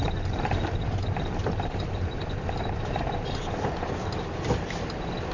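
Road and engine noise of a car driving along: a steady low rumble with a constant hiss above it.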